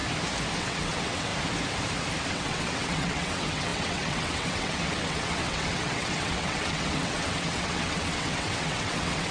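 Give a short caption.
Steady rain falling, an even hiss with a few distinct drops standing out now and then.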